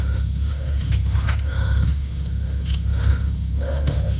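JXE JXO Cavalry knife's 420HC steel blade shaving curls down a stick of frozen hardwood: faint, irregular scraping strokes with a few short sharp clicks.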